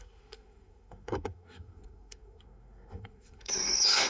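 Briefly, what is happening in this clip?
Cordless drill driving screws in four short runs, a high motor whine each time, with bursts of clicking as it runs and as each screw seats against the clutch, which is set low so it does not over-torque.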